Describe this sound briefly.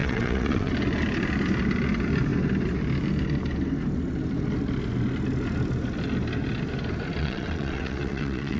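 Massey Ferguson 3650 tractor's six-cylinder Perkins diesel engine idling steadily.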